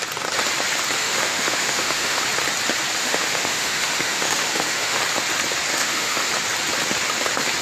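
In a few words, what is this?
rain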